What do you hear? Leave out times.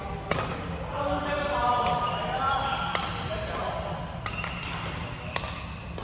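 Badminton rally in a large sports hall: sharp, irregular pops of rackets striking the shuttlecock and players' footsteps on the wooden court, echoing in the hall, with voices in the background.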